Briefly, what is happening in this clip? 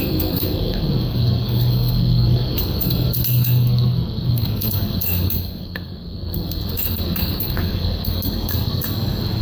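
Adjustable wrench working a brass fitting off the side of a pressure washer pump: scattered light metallic clicks and clinks as the wrench grips and turns, over a low steady hum.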